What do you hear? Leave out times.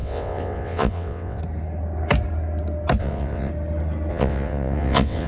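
Kobalt 14-inch camp axe chopping into a log.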